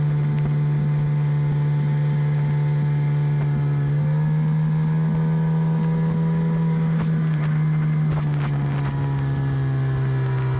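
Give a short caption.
Tohatsu 25 hp outboard motor running under way.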